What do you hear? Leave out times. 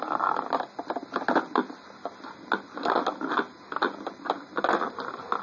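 Cardigan Welsh Corgi puppy playing with a plastic ball-track cat toy on carpet: irregular knocks, scrapes and rustles in short bursts.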